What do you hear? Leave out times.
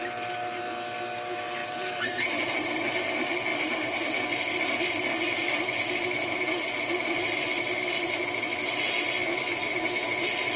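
KitchenAid stand mixer running, its dough hook turning flour into dough.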